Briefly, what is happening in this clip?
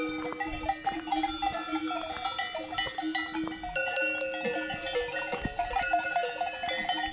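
Cowbells on grazing Swiss alpine cows clanking and ringing irregularly, several bells at different pitches overlapping.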